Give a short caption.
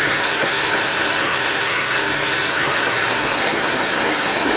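Motorboat engine running steadily at speed, with a constant rushing hiss of water churning past the hull.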